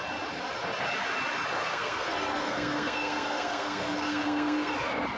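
An electric motor-driven machine running with a steady rush of air and a faint whine, which slides down in pitch and dies away near the end as it shuts off.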